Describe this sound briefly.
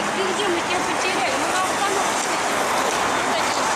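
Busy city street ambience.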